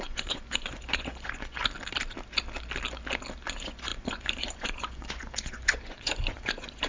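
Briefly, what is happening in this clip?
Close-miked eating of spicy noodles and bean sprouts.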